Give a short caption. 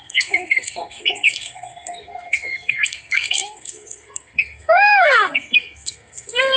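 Chickens calling.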